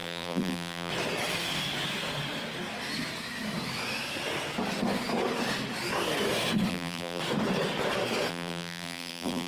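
Electric radio-controlled monster trucks racing: motors and gears whining, the pitch rising and falling with throttle. Scattered knocks as the trucks bounce over the ramps.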